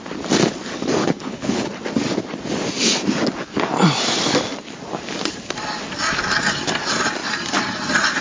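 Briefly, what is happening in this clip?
Hand ice auger being cranked down through lake ice: uneven grinding and scraping of the cutting blades, with occasional knocks.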